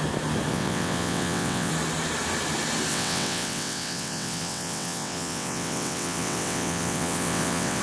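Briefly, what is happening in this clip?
V/Line VLocity diesel multiple unit moving along the platform.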